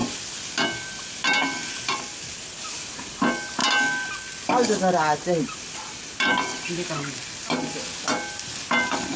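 Metal ladle knocking and scraping against an iron karahi while meat is stirred and fried. About a dozen ringing clanks come at irregular intervals over a steady frying sizzle.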